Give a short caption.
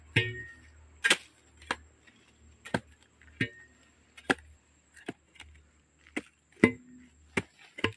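A long-handled metal digging tool chopping into soil and tree roots.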